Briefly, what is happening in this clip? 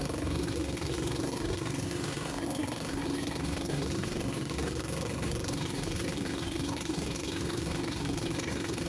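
Fishing boat's engine running steadily at an unchanging speed, with no breaks or changes in pitch.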